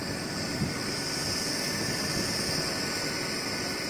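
Turbine helicopter running on the ground with its rotor turning: a steady high turbine whine over the rotor and engine noise.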